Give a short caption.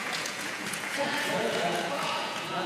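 Voices shouting and calling out in celebration.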